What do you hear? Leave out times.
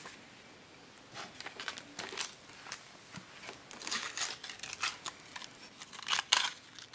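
Paper sticker sheets rustling and sliding over a tabletop as they are shuffled and laid out, with scattered light taps and clicks as a pen and small items are set down.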